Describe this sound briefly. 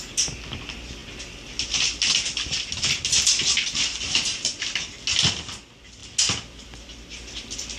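A dachshund's claws clicking and skittering on a vinyl kitchen floor in quick runs as it scrambles around, with a few sharper knocks between them.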